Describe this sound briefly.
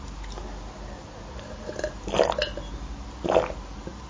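Gulps of water swallowed from a glass close to the microphone.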